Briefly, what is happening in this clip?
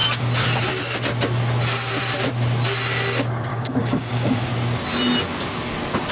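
Cordless drill driving screws into pine in a series of short runs of motor whine.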